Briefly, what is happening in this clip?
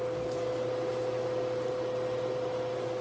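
Steady machine drone with one clear held tone over a low hum, from the powered-up Biesse Klever CNC router and its shop equipment, the machine standing still before homing.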